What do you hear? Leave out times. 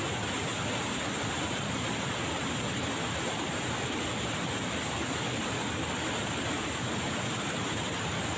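Waterfall pouring into a plunge pool: a steady, unbroken rush of falling water.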